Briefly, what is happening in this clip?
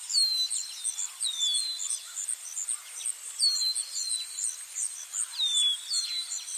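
Forest ambience.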